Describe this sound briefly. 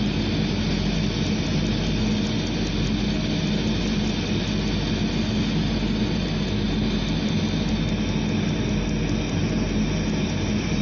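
A laser tattoo-removal handpiece firing a fast, even run of snapping clicks, over the steady rush of a cold-air skin cooler blowing through a hose onto the treated skin.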